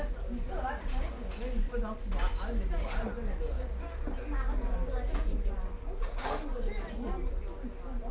In the restaurant, Traffic Sound, Binaural recording, Zoom H6+ Soundman OKM II